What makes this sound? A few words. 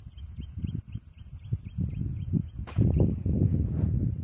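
insects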